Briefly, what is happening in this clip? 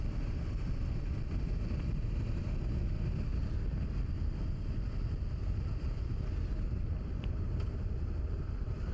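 Honda CB500X's parallel-twin engine running as the motorcycle rolls along at low speed, with wind noise over the action-cam microphone.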